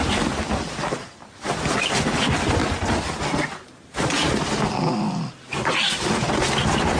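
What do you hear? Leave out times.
A pug grunting and breathing noisily while it squirms and burrows into bedsheets, with the sheets rustling. The sound comes in three long bouts broken by short pauses.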